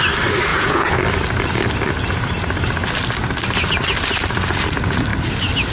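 Young hens foraging in pine-needle mulch: rustling and scratching, with a sharp tap about half a second in, then quieter, with a few faint short high calls.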